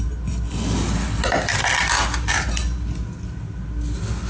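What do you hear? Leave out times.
Chef's knife slicing through packed kinetic sand, a crisp crunch with each cut.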